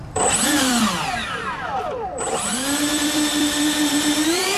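Twin 70 mm electric ducted fans of an RC airliner model being throttled on the ground. There is a sudden burst about a third of a second in that winds down over the next two seconds. The fans then spin up again to a steady high whine, which climbs in pitch near the end as the throttle is raised.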